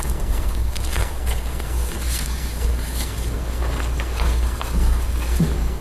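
Paper rustling as sheets are handled, with scattered light clicks and knocks, over a steady low hum.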